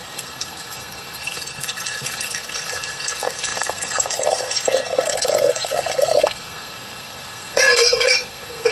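Water poured from a glass jar into an enamel kettle, growing louder over about five seconds and then stopping abruptly. About a second later come a few sharp clinks, with one more near the end, as the enamel lid is set on the kettle.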